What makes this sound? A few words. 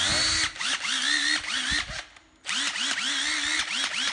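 impact driver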